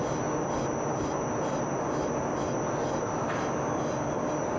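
Steady machine-shop background noise, with faint regular scraping ticks, about two a second, from a steel shaft nut spun by hand down a progressing cavity pump shaft's threads. The nut runs on smoothly, a sign the threads are clean. There is one brief clink about three and a half seconds in.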